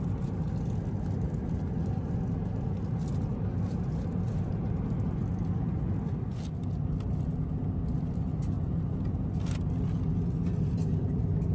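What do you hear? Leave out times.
Steady rumble of airliner cabin noise from an Airbus A350-1000's engines and airflow, heard from inside the cabin, with a few faint clicks.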